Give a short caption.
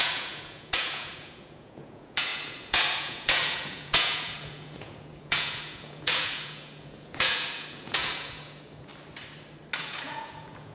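Lightsaber blades clashing in sparring.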